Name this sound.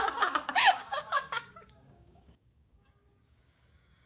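laughter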